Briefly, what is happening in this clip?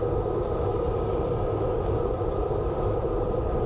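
Steady rush of wind and tyre noise from a road bicycle rolling along asphalt at speed, heard through a camera mounted on the bike.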